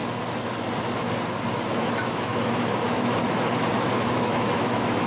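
Garlic and shallot brown butter sizzling steadily in a hot sauté pan as it is spooned over seared fish, over a low steady hum of kitchen equipment.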